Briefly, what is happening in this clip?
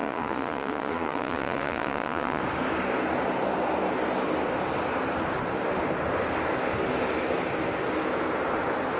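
Bombardier airliner's engines running during its takeoff run, heard across the airfield as a loud, steady drone with several steady tones in it.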